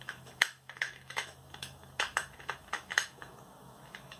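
Faucet seat reamer being turned and worked in a cut-away faucet body, giving an irregular run of short sharp clicks, several a second.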